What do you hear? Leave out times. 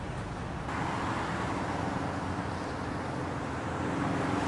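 Steady city traffic noise.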